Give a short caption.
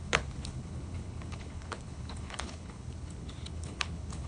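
A kitten scratching and biting at a sneaker and its laces.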